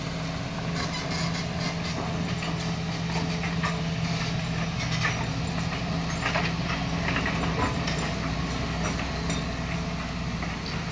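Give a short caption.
Kobelco hydraulic excavator's diesel engine running steadily under working load. Scattered knocks and scrapes come from its bucket digging rock and soil.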